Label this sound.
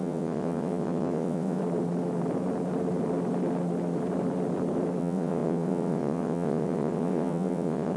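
aircraft engine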